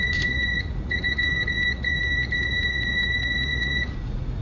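IKOVWUK HT113 multimeter's continuity beeper sounding a high, steady tone as the probe tips are shorted. It holds for about a second, then breaks into several short beeps as the contact makes and breaks, then holds steady for about two more seconds before stopping. It measures about 61 dBA on a sound level meter.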